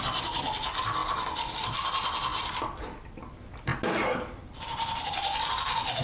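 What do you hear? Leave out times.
Toothbrush scrubbing teeth with toothpaste in rhythmic back-and-forth strokes, in stretches broken by short pauses. A sharp tap.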